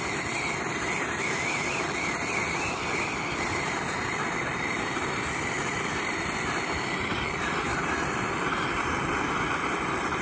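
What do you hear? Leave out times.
Hose-fed soldering torch burning steadily as it heats a brass ball valve and its copper pipe joint for sweat-soldering.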